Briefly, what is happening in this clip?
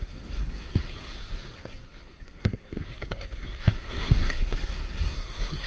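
Skis scraping and sliding slowly down steep snow, with low wind rumble on the camera microphone and scattered knocks from skis and poles.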